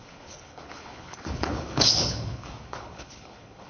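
A fencer's sneakers stamping and squeaking on a smooth hall floor during advance, lunge and retreat footwork: a few short high squeaks, with the loudest thud about two seconds in.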